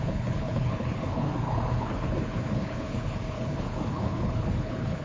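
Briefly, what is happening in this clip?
Caterpillar D5 crawler dozer's diesel engine running under work, with a steady whine over the rumble.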